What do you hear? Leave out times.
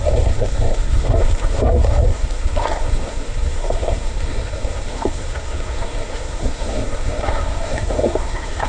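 Underwater sound picked up by a submerged camera: a steady low rumble with gurgling water and scattered faint clicks and knocks.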